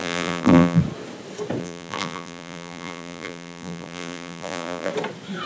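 Light scattered taps and clicks, with one louder knock about half a second in, from a cockatiel moving about on a rotating witch toy.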